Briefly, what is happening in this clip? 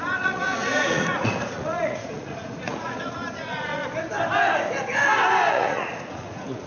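Several people's voices calling out and talking through most of the stretch.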